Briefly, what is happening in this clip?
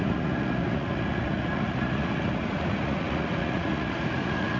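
Engine of a Maxxi WD3100 tracked rotary tiller running steadily as the machine tills a flooded paddy field.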